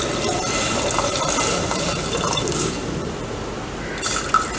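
Water poured from a plastic bottle into an aluminium pressure cooker of soaked chickpeas: a steady splashing pour that eases off about three seconds in.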